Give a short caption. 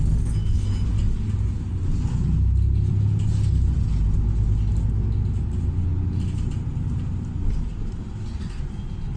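City bus driving, heard from inside the passenger cabin.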